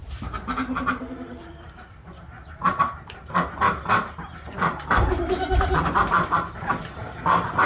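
Farm animals calling: a goat bleats about a second in, then a run of short, repeated bird calls from about three seconds on, thickest in the second half.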